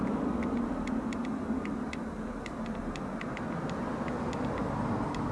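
Steady low background rumble with scattered small clicks, two or three a second at irregular intervals.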